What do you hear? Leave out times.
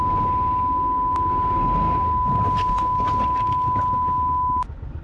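Censor bleep.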